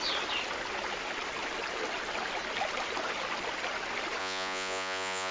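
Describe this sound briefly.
Running stream ambience, a steady rush of flowing water, with bird chirps and short rapid trills at intervals.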